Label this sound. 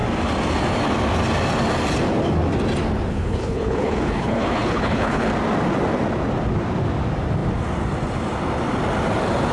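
police siren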